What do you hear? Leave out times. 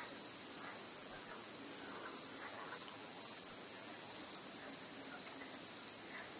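Night chorus of crickets: a steady, dense high-pitched trill, with faint short sounds scattered beneath it.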